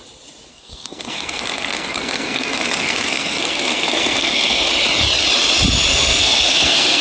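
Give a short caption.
Ground fountain firework (a 'volcano' fountain) catching from its fuse.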